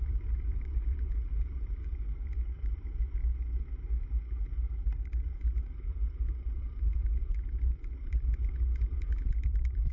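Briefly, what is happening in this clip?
Low rumble of a cyclocross bike riding over a bumpy dirt trail, picked up by a handlebar-mounted camera, with scattered rattles and clicks from the bike.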